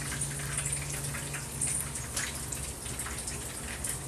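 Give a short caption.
Hot cooking oil sizzling and crackling in a frying pan, with many small irregular pops, over a steady low hum.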